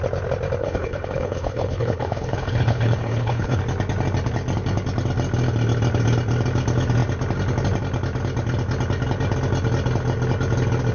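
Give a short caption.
Yamaha 90 hp three-cylinder two-stroke outboard engine running steadily on a water hose supply, a test run to check that the newly replaced water pump impeller is pumping cooling water.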